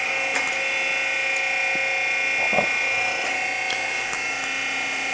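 Powered tube bender's electric motor running with a steady hum as its die swings round and bends a 5/8-inch square steel tube.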